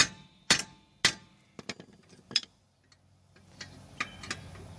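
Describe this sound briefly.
A hammer strikes the steering knuckle again and again to break the lower ball joint loose.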